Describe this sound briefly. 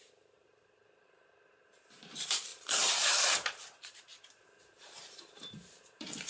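Paper being torn by hand against a metal deckle-edge ruler, in a series of rips and rustles.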